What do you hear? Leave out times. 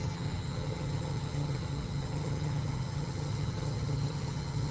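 TIG welding arc burning on thin-wall titanium tubing: a steady electrical hum with an even hiss over it.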